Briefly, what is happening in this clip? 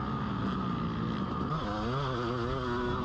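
Yamaha dirt bike engine running under way, heard close up from on the bike, its pitch climbing and dropping again and again as the throttle is opened and eased off.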